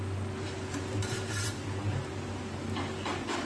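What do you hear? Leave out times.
Steel spatula scraping and clinking in an iron kadai of thick paste and against its steel lid as the lid comes off.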